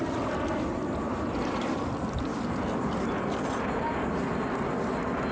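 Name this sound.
wind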